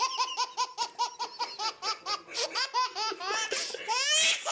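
A baby laughing hard in a quick run of short, breathy bursts, about five a second, that ends in a longer rising squeal near the end.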